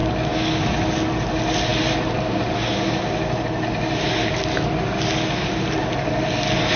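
Exercise bike running under steady pedalling: a steady mechanical hum with a soft whoosh about once a second, dropping to a quieter hum near the end.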